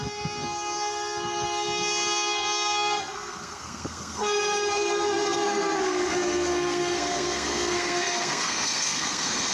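An express train's locomotive horn sounds two long blasts as the train approaches and runs through at speed. The second blast drops in pitch as the locomotive passes. The rush and clatter of the coaches going by then carries on after the horn.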